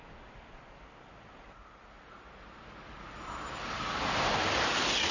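A double-deck TGV high-speed train approaching and passing at speed: a rush of air and wheel-on-rail noise that swells from about three seconds in and is loud by the end, after a stretch of faint background noise.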